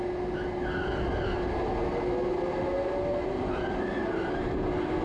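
Observation-tower lift machinery running as the gondola rises up its mast: a steady mechanical hum with a held tone over a low rumble. A higher whine rises in pitch through the middle.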